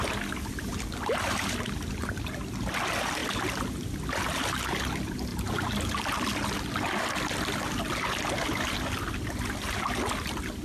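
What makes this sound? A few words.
wading footsteps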